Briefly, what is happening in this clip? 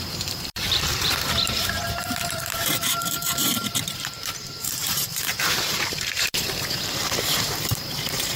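A knife blade slicing through crisp lettuce stems at the base, with the leaves crunching and crackling as they are gripped and pulled by hand: a string of small crunches and rustles.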